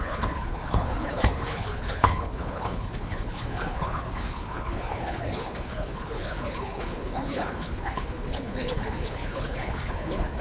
營盛黃昏市場, Guishan Dist. - evening market
Traditional market, traffic sound